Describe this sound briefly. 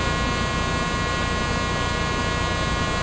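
Steady electrical mains hum with a buzzy edge, unchanging throughout.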